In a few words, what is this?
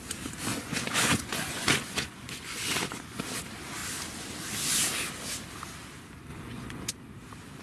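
book pages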